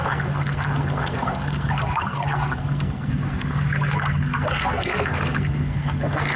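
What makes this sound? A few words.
water splashing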